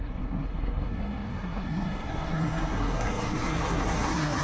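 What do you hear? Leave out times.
A formation of military helicopters, including a Westland Sea King, flying low straight overhead.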